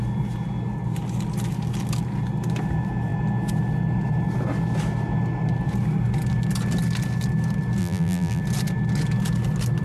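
A steady low mechanical hum throughout, with scattered light clicks and crackles of handling and rustling.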